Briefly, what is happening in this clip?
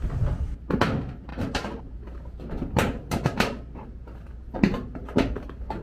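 Tin snips cutting a thin aluminum sheet: a run of short, crisp snips at an uneven pace, with the sheet flexing and rattling as it is cut.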